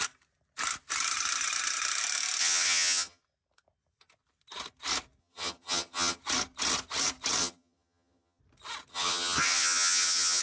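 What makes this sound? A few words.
power tool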